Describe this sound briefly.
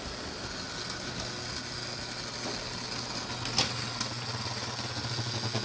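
O-gauge toy trains running on a three-rail layout: wheels rumbling on the track and the electric motors humming.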